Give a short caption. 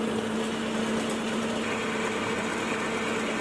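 Sieg X2.7 mini milling machine side-milling a steel bar with a roughing end mill: a steady cutting noise over the spindle motor's hum.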